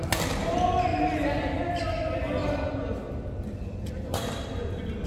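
Badminton rackets hitting a shuttlecock in a large echoing sports hall: two sharp hits about four seconds apart, the first the loudest, with a few fainter clicks between.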